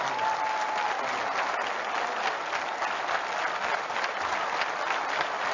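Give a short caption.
A large indoor audience applauding steadily.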